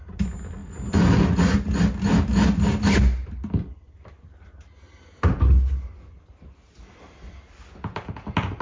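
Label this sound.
cordless drill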